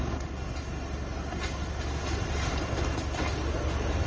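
Modified off-road 4x4 vehicle's engine running steadily, with a constant high-pitched whine over it and a few sharp clicks.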